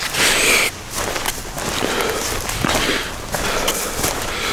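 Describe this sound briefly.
Footsteps of a walker on a dry grassy, stony mountain path.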